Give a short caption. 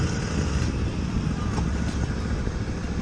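On-board sound of a Yamaha RXZ 135 two-stroke motorcycle being ridden: engine running under wind rush on the microphone.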